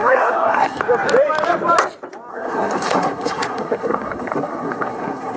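Dek hockey play: untranscribed voices of players and onlookers, with a few sharp clacks of sticks and ball, one about one and a half seconds in and two more a second or so later.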